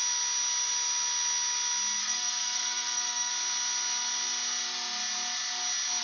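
Trim-router spindle of a Genmitsu 4040 Pro Max CNC (710-watt) running at speed while the machine cuts out thin wood veneer pieces: a steady high whine over an even hiss, with lower tones that shift in pitch a couple of times.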